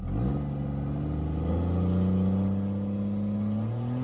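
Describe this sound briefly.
Cummins diesel engine of a 2006 Ram 2500 accelerating hard, heard from inside the cab, with its exhaust going out through a hood stack.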